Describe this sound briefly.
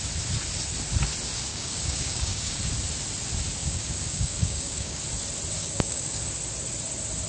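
Steady high-pitched chorus of field insects, with scattered low thumps and rumbles.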